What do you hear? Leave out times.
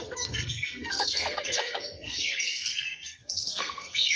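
Small songbirds chirping busily: a dense, unbroken run of short high chirps, with occasional low thuds.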